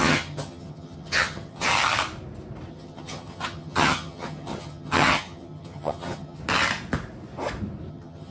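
Packing tape being pulled off a handheld tape dispenser gun in quick, rasping rips, about nine pulls at uneven intervals, one drawn out longer than the rest, as the tape is laid onto bubble wrap.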